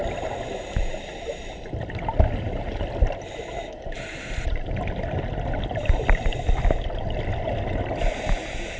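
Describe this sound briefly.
Scuba diver breathing through a demand regulator underwater: a hiss on each inhale alternates with the bubbling of exhaled air leaving the exhaust valve, in a slow repeating cycle.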